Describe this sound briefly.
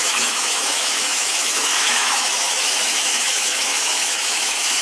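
Pressure-cooked chickpeas frying in hot oil in a pan: a loud, steady sizzle that begins suddenly as they go into the oil.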